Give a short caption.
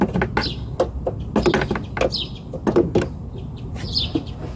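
Irregular metallic clicks, knocks and clinks of hand tools being handled and set down, some with a brief ring.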